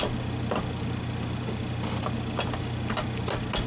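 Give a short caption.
Irregular light taps and clicks of a small cube ink pad dabbed against a clear stamp on a stamping tool's acrylic plate, about a dozen in all, over a low steady hum.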